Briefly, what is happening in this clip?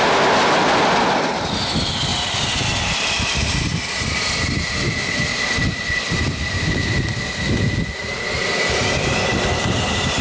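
Jet aircraft engines on a carrier flight deck.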